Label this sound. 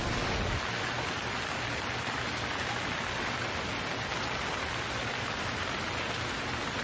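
rain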